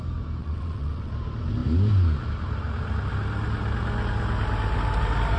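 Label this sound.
vehicle engine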